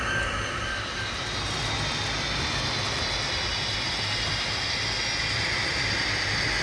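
HO scale model freight trains running on the layout's track, a steady rolling hiss over a low hum. The higher hiss grows stronger in the second half as the diesel-hauled train comes closer.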